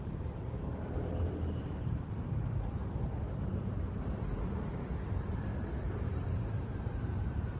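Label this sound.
road traffic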